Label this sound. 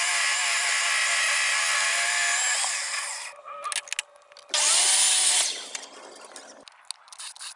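power saw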